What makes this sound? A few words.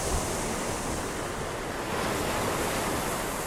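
ocean waves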